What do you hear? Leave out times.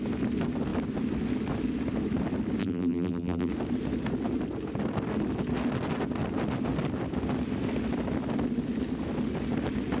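Steady wind rushing over an action camera's microphone on a moving mountain bike, with the tyres crunching and rattling over loose gravel throughout.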